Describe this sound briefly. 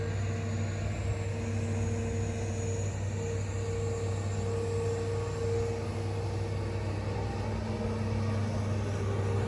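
Hitachi ZX210LC long-reach excavator's diesel engine running steadily under load, with a higher steady tone that comes and goes over the engine note.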